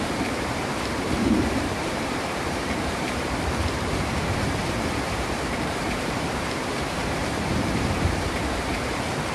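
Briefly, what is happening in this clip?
Heavy rain falling in a steady, dense hiss.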